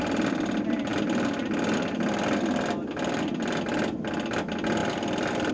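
Inverted roller coaster train being pulled up the chain lift hill: a loud, continuous mechanical clatter and rattle from the lift chain and track.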